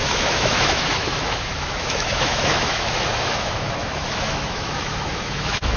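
Small waves lapping on a sandy shore, with wind buffeting the microphone as a low rumble; the sound breaks off for an instant near the end.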